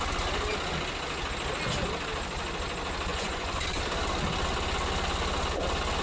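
Swaraj 744 FE tractor's three-cylinder diesel engine running at a steady low speed, an even low chugging pulse, with two short sharp knocks about three and a half and five and a half seconds in.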